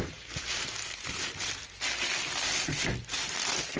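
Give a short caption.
Thin clear plastic bag crinkling and rustling as hands handle it and pull it open.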